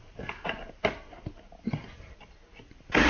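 Snorkel's glossy black cap being pushed down onto the snorkel head: a few faint clicks, then one sharp snap a little over two and a half seconds in as the cap's spring clip engages and locks it on.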